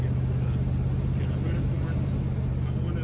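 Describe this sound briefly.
Ford 302 V8 engine of a 1982 F-150 pulling the truck along, heard from inside the cab as a steady low drone.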